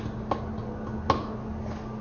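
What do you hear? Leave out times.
A spoon stirring a marinade in a plastic bowl: scattered light clicks and taps of the spoon against the bowl, at irregular intervals.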